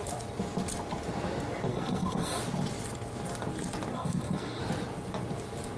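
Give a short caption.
Light clicks and taps of fingers handling small parts on a 3D printer's hot end.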